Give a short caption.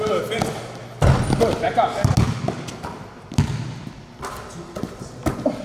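Basketball bouncing repeatedly on a hardwood-style gym floor during dribbling drills: sharp bounces at an uneven pace, some in quick runs, others spaced out.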